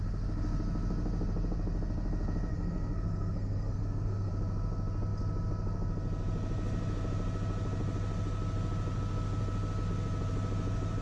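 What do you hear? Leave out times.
Helicopter in flight heard from inside the cabin: a steady, loud drone of rotor and engine with thin, steady whining tones above it.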